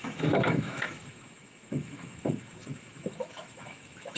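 Scattered light knocks and taps on wooden floor planks and the water below them, with a louder muffled knock about half a second in, as a hand works at the edge of a hole in the boards.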